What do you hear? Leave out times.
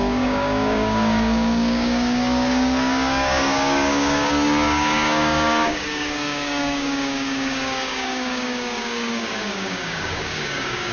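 Toyota 4A-GE 1.6-litre twin-cam four-cylinder breathing through individual throttle bodies and short velocity stacks, run on a chassis dyno.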